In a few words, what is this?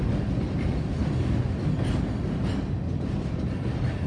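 freight train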